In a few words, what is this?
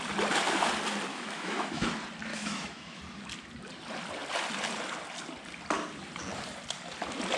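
water splashing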